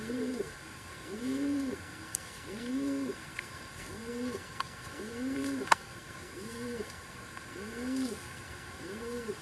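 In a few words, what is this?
pigeon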